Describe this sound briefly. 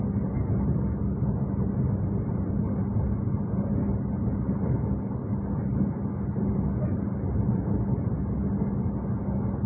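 Passenger train running, heard from inside the coach: a steady rumble with a constant low hum.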